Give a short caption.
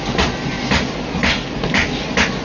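A run of sharp knocks and clicks, close by, as things are handled near the phone.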